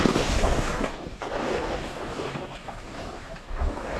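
Wind buffeting the microphone over small waves lapping at a pebble lakeshore: a steady rushing that eases after the first second, with a few faint clicks.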